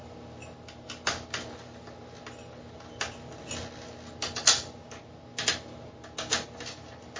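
Irregular light clicks and knocks of hands working inside an opened DVD player, handling its metal chassis and plastic parts while pulling connectors; the sharpest click comes about four and a half seconds in.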